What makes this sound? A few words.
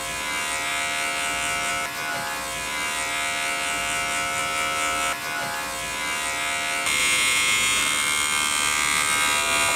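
electric trimmer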